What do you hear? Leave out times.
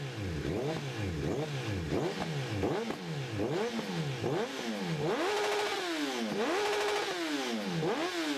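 A 2006–2007 Honda CBR1000RR's inline-four engine revved through a Dominator aftermarket exhaust while standing still.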